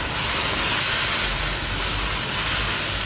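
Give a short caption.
Shredded cabbage and carrots sizzling as they stir-fry in a hot stainless-steel wok and are turned with a spatula. The spatula clicks against the pan a few times.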